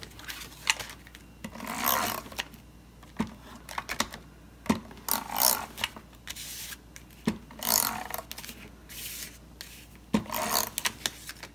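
A Glue Glider tape runner laying adhesive onto cardstock in about eight short strokes, each a brief scratchy zip, with small clicks between them.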